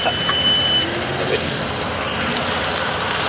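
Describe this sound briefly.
Steady hum of a motor vehicle running.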